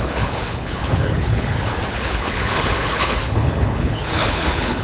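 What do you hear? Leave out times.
Intermodal freight train cars loaded with trailers rolling past at speed: a steady low rumble of wheels on rail with clicks over the rail joints.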